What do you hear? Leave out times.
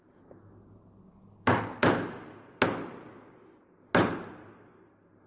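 A mallet striking the handle of a wood-carving chisel as it cuts into a wooden moulding.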